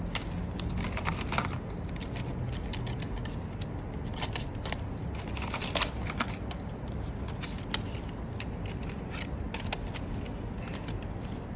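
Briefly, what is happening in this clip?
Scattered small clicks and scrapes of hands handling plastic parts on a silicone work mat, including a plastic tub of phone-screen test adapters.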